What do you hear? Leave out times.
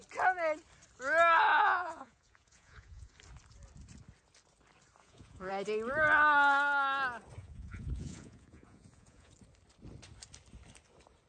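Excited laughing and squealing from a toddler and an adult playing chase, in about eight loud bursts with quieter gaps between, several of them high and falling in pitch.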